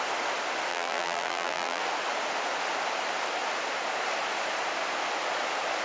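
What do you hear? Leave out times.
Shallow river rushing steadily over a bed of pebbles and boulders.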